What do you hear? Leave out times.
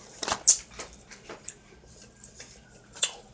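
Steamed Maryland blue crab being cracked and picked apart by hand.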